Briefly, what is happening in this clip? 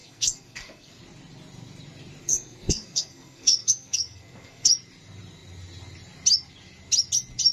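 Crimson sunbird (kolibri sepah raja) calling: about twenty short, sharp, high chirps that drop steeply in pitch, often in quick pairs or clusters at irregular intervals.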